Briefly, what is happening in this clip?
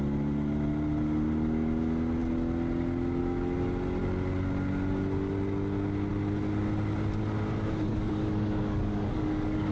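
Turbocharged Toyota 2JZ straight-six in a Mazda RX-8, heard from inside the cabin at motorway speed.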